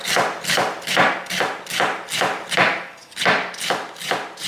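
Kitchen knife slicing through a bunch of crisp celery stalks onto a wooden chopping board: an even rhythm of crunching cuts, each ending in a knock on the board, about two or three a second.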